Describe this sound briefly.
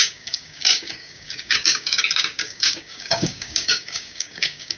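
Handling noise: irregular clicks, scrapes and rustles as a thin metal plate is worked against a glass jar of water and bare wire is twisted and wrapped onto a thin metal sheet.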